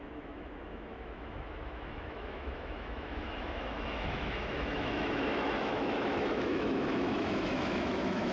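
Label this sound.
jet airliner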